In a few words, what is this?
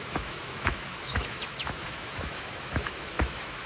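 footsteps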